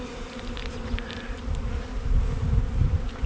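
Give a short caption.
Carniolan honeybees buzzing around the hives in a steady hum, over a low rumble.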